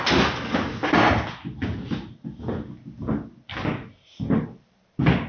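A wooden dining chair scraping and knocking on a hardwood floor as someone stands up, with one sharp knock, then footsteps on the hardwood floor, about one every two-thirds of a second.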